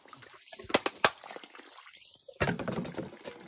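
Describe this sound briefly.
A small, shallow forest stream trickling and splashing. Irregular sharp knocks and clicks of handling or footsteps sound over it.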